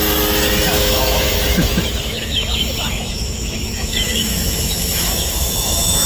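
The model plane's small electric motor hums faintly and fades out within the first second or two as the plane glides in to land. After that there is near silence, with only a faint outdoor hiss.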